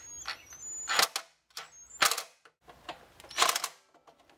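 Cordless drill-driver tightening the lug screws of a GFCI disconnect in several short bursts, its clutch clicking as each screw seats tight.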